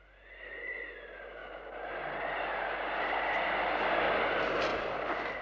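Wind blowing through a blizzard, building up after a near-silent start, with a faint high whistling tone riding on it.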